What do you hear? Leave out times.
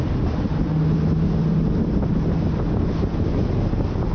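Steady rushing of wind on the camera microphone and tyres on a wet road as the Dodge Challenger R/T drives along. The 5.7-litre HEMI V8 comes through underneath as a low hum that swells a few times.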